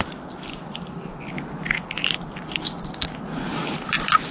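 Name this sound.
fish handling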